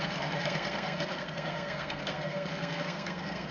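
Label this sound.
wood lathe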